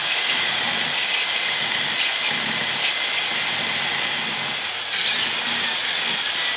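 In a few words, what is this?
chainsaw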